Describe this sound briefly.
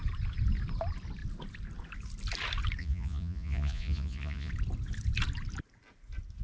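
Canoe paddle strokes: water splashing and trickling off the paddle blade.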